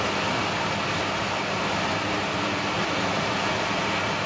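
A steady, even rushing noise with a faint low hum, unchanging throughout, as from a fan running.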